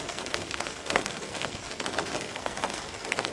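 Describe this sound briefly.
Steady rain falling on surfaces.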